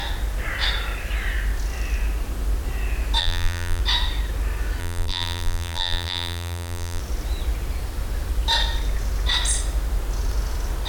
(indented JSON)
{
  "title": "Luttons, UK - pheasants leaving roost ...",
  "date": "2020-11-25 07:09:00",
  "description": "pheasants leaving roost ... dpa 4060s in parabolic to MixPre3 ... bird calls ... crow ... robin ... wren ... blackbird ... treecreeper ... red-legged partridge ... redwing ...",
  "latitude": "54.12",
  "longitude": "-0.57",
  "altitude": "99",
  "timezone": "Europe/London"
}